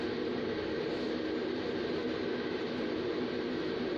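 Steady hiss with a low hum underneath: constant background room noise, with no distinct event.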